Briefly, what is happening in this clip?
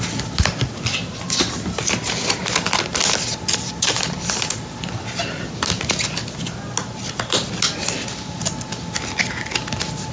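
Trading cards handled with scattered light clicks and taps.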